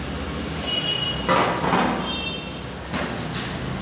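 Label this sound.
putty knife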